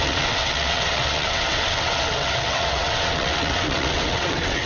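Steady running noise inside the passenger saloon of a moving ČD class 460 'Tornádo' electric multiple unit: a continuous low rumble of wheels on rail with a faint steady tone over it.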